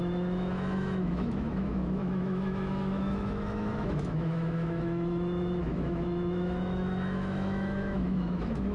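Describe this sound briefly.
Ford Fiesta R5 rally car's turbocharged 1.6-litre four-cylinder engine driven hard on a stage, revs climbing and dropping again and again through gear changes and lifts for bends.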